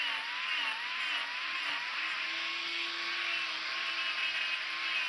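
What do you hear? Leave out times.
Angle grinder with a carving disc hollowing out the inside of a wooden bowl: a steady motor whine over a grinding rasp, the pitch dipping again and again as the disc bites into the wood.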